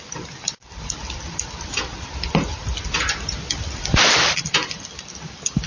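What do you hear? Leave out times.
Log fire burning on a bed of glowing embers, crackling softly with many small irregular pops and three sharp, louder snaps.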